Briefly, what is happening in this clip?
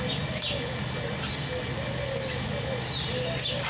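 Outdoor birdsong: many short, high chirps throughout, over a run of short, rising-and-falling calls lower in pitch.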